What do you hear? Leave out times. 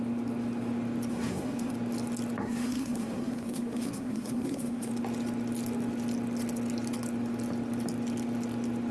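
Soft, faint squishing and light ticking of hands breaking up soft baked sweet potato flesh into a glass bowl and picking at the peeled skins, with a steady low hum underneath.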